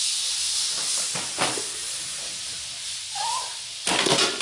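Steady hiss of background recording noise, with a short vocal sound about three and a half seconds in. Near the end comes a brief burst of crinkling rustle, which is the loudest thing here: a child handling a toy's plastic blister packaging.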